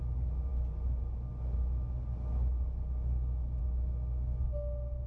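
Inside the cabin of a Bombardier CRJ-900 taxiing: the steady low rumble and hum of its rear-mounted CF34 turbofans at taxi power. A clear high tone comes in near the end.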